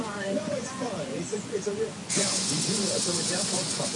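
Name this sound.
flip-dot display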